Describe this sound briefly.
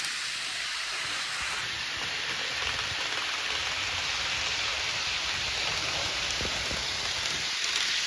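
Model train running on sectional track.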